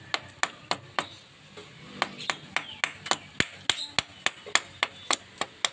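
Small metal pick tapping and chipping at the melted, holed aluminium crown of a blown Suzuki Raider 150 piston: sharp metallic clicks, a few at first, then about three to four a second from about one and a half seconds in.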